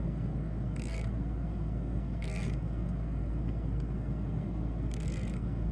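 Drag clicker of a round baitcasting reel buzzing in three short bursts as line is pulled off the spool against the drag.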